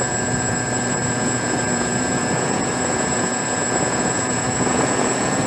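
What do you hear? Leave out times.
RC model airplane's motor and propeller whining steadily in flight, recorded by the camera on board.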